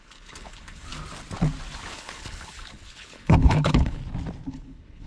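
Rustling of brush and dry vegetation with footsteps, as someone moves through thorny undergrowth, and a louder rough burst about three and a half seconds in.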